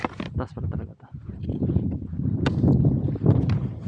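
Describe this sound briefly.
Skis sliding and scraping over packed snow, with wind rushing over the camera microphone. The noise comes in several long surges with quieter dips between them, as each turn bites into the snow.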